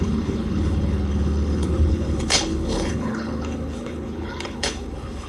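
Metal USB pen drive being fitted into a laptop's USB 3.0 port: a sharp click about two and a half seconds in and a smaller click near the end, with a few faint ticks, over a low steady hum.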